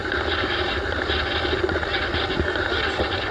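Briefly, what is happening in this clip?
Steady wind rush and rolling noise picked up by a race motorcycle's onboard camera, with a low hum underneath and faint regular ticks; the engine is not being revved, its rev counter near the bottom of the scale.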